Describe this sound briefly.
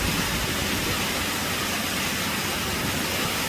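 Calf Creek Falls pouring into its pool: a steady rush of falling water.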